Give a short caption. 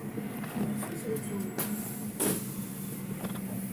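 Automatic car wash tunnel machinery heard from inside a car: a steady low hum with scattered knocks and slaps against the car.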